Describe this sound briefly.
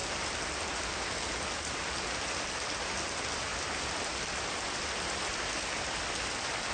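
Steady thunderstorm rain falling: a dense, even hiss with fine scattered drop ticks, holding at one level throughout.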